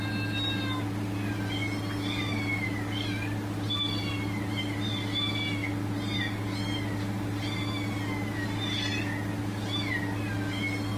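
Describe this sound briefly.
Recorded cat meows played back to a pet cat.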